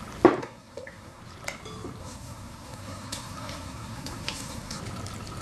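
Silicone spatula stirring flour into a wet yeast mixture in a glass bowl: soft wet squishing and scraping as the batter comes together. One sharp clink of glass about half a second in, with a few lighter taps after it.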